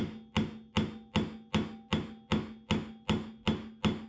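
Steady, evenly paced hammer taps on the seized two-stroke engine of a Ryobi SS30 string trimmer, about ten strikes at roughly two and a half a second, each with a short metallic ring. The taps are meant to drive the stuck piston through a tight spot in the bore and free the engine.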